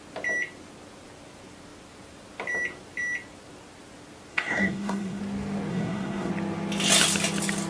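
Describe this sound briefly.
Microwave oven beeping a few times.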